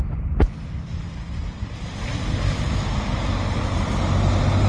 Soundscapes > Urban
A bus passing the recorder in a roundabout. The sound of the bus tires and engine can be heard with rain sound. Some distortion at the beginnig of the recording. Recorded on a Samsung Galaxy A54 5G. The recording was made during a windy and rainy afternoon in Tampere.
bus, passing, rain